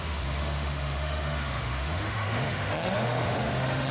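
A car engine running loudly as the car drives down the track. The engine note rises about three seconds in as it accelerates.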